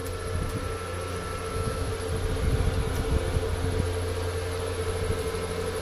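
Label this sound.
machine hum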